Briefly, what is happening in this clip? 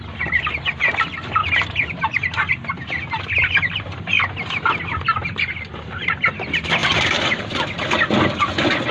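A flock of broiler chickens calling, many short cheeps and clucks overlapping.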